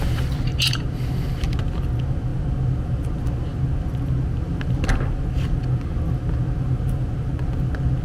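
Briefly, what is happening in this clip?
Steady low hum of a gas furnace running.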